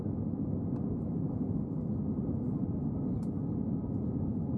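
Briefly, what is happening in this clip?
Steady cabin roar of an Airbus A320-232 in descent, heard from a window seat beside the wing: airflow over the fuselage mixed with its IAE V2500 engines, a low, even roar with no changes.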